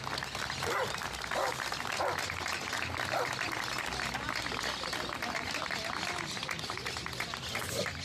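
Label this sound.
applause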